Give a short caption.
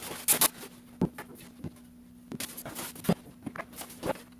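Sped-up handling noise from unpacking flat-pack furniture: crackly rustling of foam and plastic wrapping with frequent quick clicks and knocks of panels and hardware bags, over a steady low hum.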